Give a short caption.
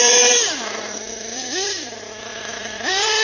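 Nitro RC truck's small two-stroke glow engine driven in repeated throttle bursts. The pitch climbs to a high whine, holds briefly and drops back toward idle between bursts.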